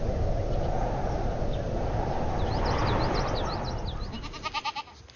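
A steady low rushing noise, then a goat gives one short, wavering bleat about four seconds in.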